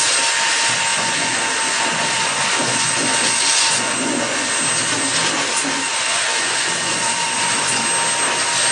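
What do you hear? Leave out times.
Steady whir of an electric blower motor, such as a grooming dryer, with brush strokes rasping through a dog's long coat.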